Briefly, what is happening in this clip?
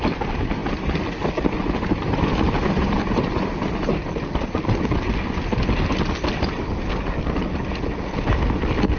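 Mountain bike riding down a dirt forest trail.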